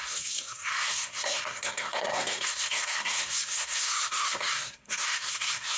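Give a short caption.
Sandpaper rubbed briskly back and forth over a plastic monoblock chair leg.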